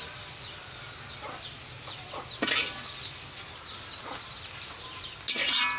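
A metal spoon clinks twice against a metal serving platter, about a third of the way in and again near the end, each clink ringing briefly, as sauce is spooned over cooked prawns. Chickens cheep over and over in the background, a run of short falling chirps.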